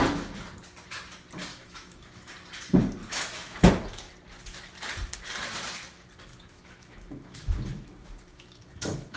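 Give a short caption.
Electric pet water fountain running: a steady trickle of water over a low pump hum. Occasional knocks and rustles break in.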